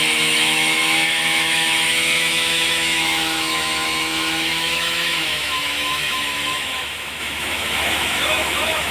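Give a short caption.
A Toyota forklift's engine running under load as it carries a heavy log.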